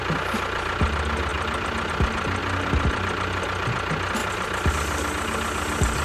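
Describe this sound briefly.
Tractor engine running steadily in a low chugging idle.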